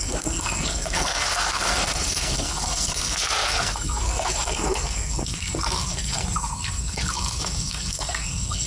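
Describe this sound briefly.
Water splashing and trickling as a mesh fish trap is hauled through and lifted out of shallow muddy water.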